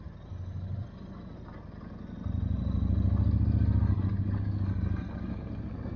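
Cruiser motorcycle's engine running, heard from the rider's seat as a low, steady throb. About two seconds in it suddenly gets louder as it pulls harder, holds that for a few seconds, then eases back.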